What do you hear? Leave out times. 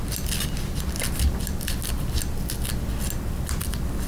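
Thai green chilies being cut up.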